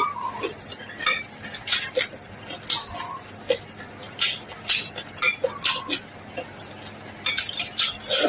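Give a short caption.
Close-up eating sounds of noodles being slurped and chewed, with many sharp mouth clicks and smacks and chopsticks and a spoon clinking against a glass bowl.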